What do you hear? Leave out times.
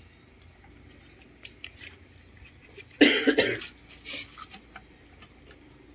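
Small metallic clicks and taps from hands working the spark plug and fittings of a two-stroke brush-cutter engine.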